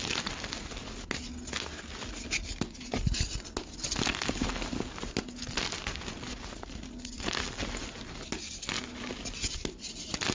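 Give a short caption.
Bare hands crushing and crumbling blocks of dyed gym chalk: a continuous run of crunching, crackling and snapping as the chalk breaks into pieces and powder.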